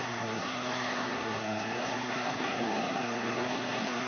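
SsangYong Musso 4x4's engine running steadily at low revs, its pitch wavering only slightly, as the SUV crawls across a steep side slope.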